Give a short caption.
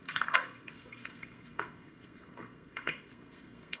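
Light metal clicks and clinks as the oil filter cover and its small bolts are handled and fitted on a four-stroke dirt bike engine: a few separate knocks.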